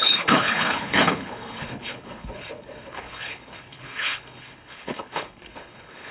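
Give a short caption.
Metal cookware clattering and knocking: a wok and pots handled, bumped together and set down on a gas stove, with scattered sharp clinks.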